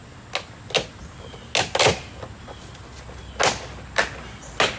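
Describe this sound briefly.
Scattered sharp clicks and knocks at an uneven pace, the sound of hands working stiff panel pieces loose and back into place, with a few louder knocks in clusters.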